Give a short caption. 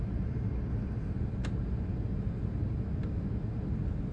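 Steady cabin noise inside an Airbus A380 on approach: a low, even roar of the engines and the airflow over the fuselage.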